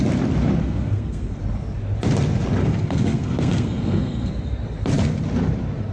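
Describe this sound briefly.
Aerial fireworks bursting overhead.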